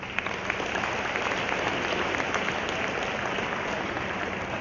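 A large audience applauding, the clapping swelling over the first second and then holding steady.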